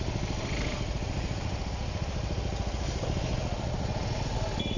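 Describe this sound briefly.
Motorcycle riding at speed with heavy wind rumble on the microphone.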